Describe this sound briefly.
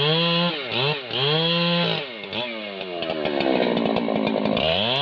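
Two-stroke chainsaw cutting into a rain tree (trembesi) trunk.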